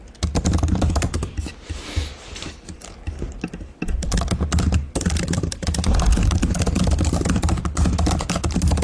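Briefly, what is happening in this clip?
Typing on a computer keyboard: three bursts of rapid key clicks.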